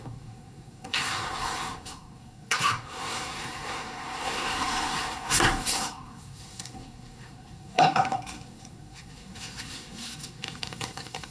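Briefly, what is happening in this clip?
A metal spatula scraping across the cold steel plate of a rolled ice cream pan, with two sharp clacks.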